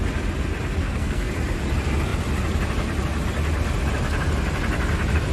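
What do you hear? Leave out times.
Heavy truck driving on a highway, heard from inside the cab: a steady low engine drone with road noise.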